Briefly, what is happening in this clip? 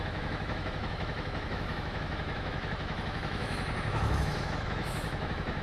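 Motorcycle engine running steadily at low revs.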